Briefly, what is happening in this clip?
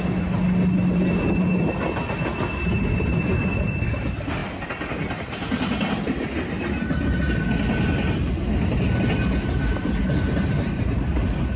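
Freight train passing close by: steel wheels clattering and rumbling over the rail joints as tank cars, covered hoppers and autoracks roll past.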